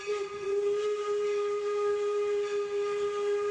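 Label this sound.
steam locomotive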